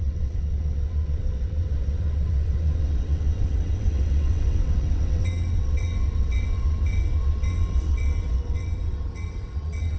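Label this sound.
locomotive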